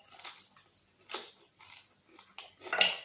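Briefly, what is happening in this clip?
Close-miked chewing and biting as a man eats mutton biryani and mutton curry by hand: irregular wet mouth sounds and small clicks, tearing meat off the bone.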